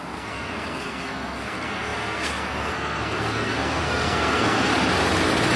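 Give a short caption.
A motor vehicle approaches along the street.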